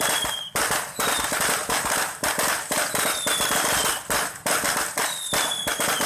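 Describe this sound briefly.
Fireworks going off: rapid, dense bangs and crackling from bursting shells and sparking fountains.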